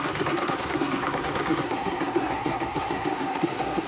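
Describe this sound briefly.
CNY computerized embroidery machine running steadily, stitching out a design with a steady motor whine.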